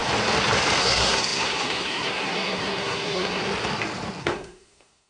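LEGO 9-volt electric train running on its track, a steady rattling roll with a faint steady hum in the second half. A sharp click comes about four and a half seconds in, then the sound falls away to silence.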